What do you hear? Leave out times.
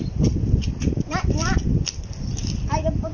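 Wind buffeting the microphone in uneven gusts, with scattered light clicks and knocks.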